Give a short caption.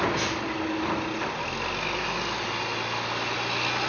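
Diesel engine of a Mack LE front-loader garbage truck running as it maneuvers, with sharp air-brake hisses and metal clanks while its hydraulic forks lower the Curotto-Can cart-tipper.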